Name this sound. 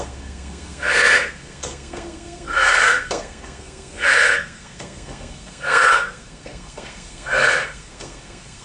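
breathing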